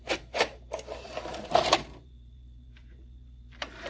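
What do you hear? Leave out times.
Open 1984 JC Penney 5053 VHS VCR running with a steady hum while its tape transport mechanism gives scattered clicks and clunks.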